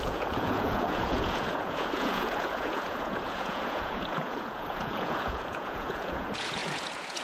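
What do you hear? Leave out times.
River water rushing and splashing around a kayak's bow as it moves through a riffle.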